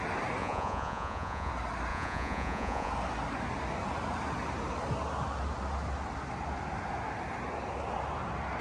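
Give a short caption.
Road traffic.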